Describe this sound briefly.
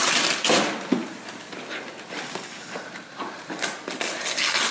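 Gift wrapping paper being torn and crumpled as a present is unwrapped, with tissue paper crinkling in the box.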